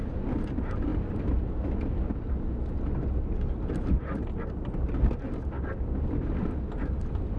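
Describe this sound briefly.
Suzuki Jimny driving slowly along a rutted, muddy dirt track, heard from inside the cab: a steady low engine and tyre rumble with frequent knocks and rattles as the body and suspension take the bumps.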